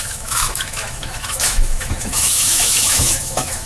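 Two eggs frying in oil in a non-stick pan, a light crackle throughout. About halfway through, a kitchen tap runs for about a second, with a knock just before and another near its end.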